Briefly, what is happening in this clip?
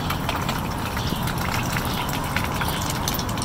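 Ducks dabbling in wet mud: their bills sifting and slurping, making rapid wet clicks and smacks.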